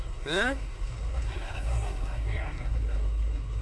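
A truck's diesel engine running, heard from inside the cab as a steady low rumble.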